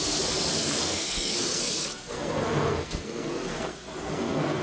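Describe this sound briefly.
Hot-water extraction carpet wand worked back and forth over carpet under suction, with a rhythmic rush on each stroke.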